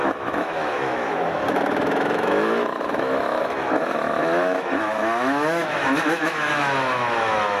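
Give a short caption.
Kawasaki KX 125 single-cylinder two-stroke engine under way, revving up and down over and over, its pitch climbing and dropping through the gears.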